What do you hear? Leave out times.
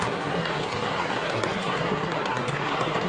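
A burning fireworks market's stock going off all at once: a loud, continuous crackle of firecrackers, dense with sharp pops and bangs.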